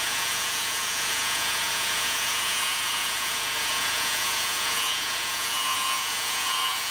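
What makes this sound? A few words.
circular saw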